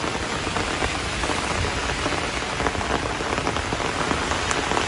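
Rain falling steadily, an even patter of drops.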